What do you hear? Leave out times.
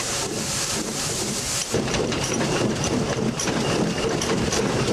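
Austerity saddle tank steam locomotive working a train.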